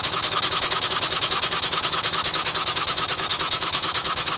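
Stuart 5A model steam engine running steadily on compressed air, a quick even beat of about eight strokes a second, with its crankshaft-driven mechanical lubricator now working.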